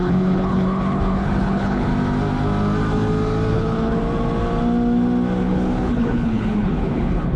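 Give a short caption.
1964 Mini Cooper S's BMC A-series four-cylinder engine at racing speed under full throttle.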